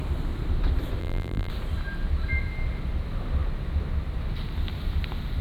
Garak-ro, Gimhae-si - In the corner of the road
In the corner of the road, Traffic Sound, Cold night